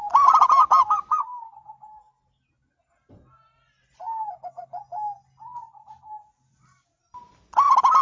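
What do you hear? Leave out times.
Zebra dove (perkutut) singing.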